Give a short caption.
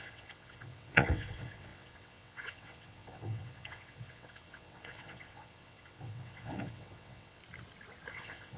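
Sea kayak being paddled.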